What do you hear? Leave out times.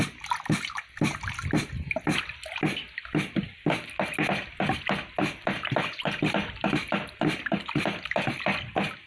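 Hands splashing and rubbing peeled vegetables in a stainless-steel basin of water.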